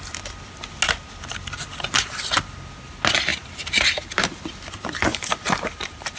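Folded paper CD booklet slid out of a plastic jewel case and unfolded by hand, rustling and crinkling, with a few sharp clicks.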